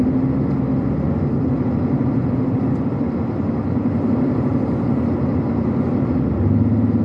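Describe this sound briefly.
Truck's diesel engine running steadily while driving, a constant low drone.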